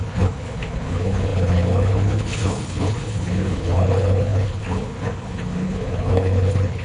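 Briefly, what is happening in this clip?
Cummins M11 Select Plus inline-six diesel of a Freightliner FLD heard from inside the cab, pulling through the gears of an 18-speed transmission, its low engine note dropping and rising again with each shift.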